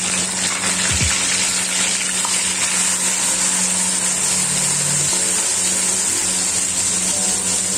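Sliced onions frying in hot oil with whole spices in a karahi, a steady, dense sizzle, while a wooden spatula stirs them.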